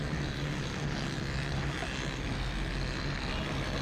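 Steady rolling and wind noise of a mountain bike riding along a wet asphalt road, heard from a camera mounted on the bike.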